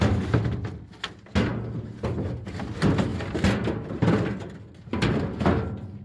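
A series of heavy, dull thuds and knocks, roughly one a second, each ringing off briefly.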